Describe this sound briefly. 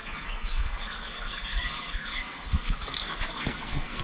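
Riverside ambience.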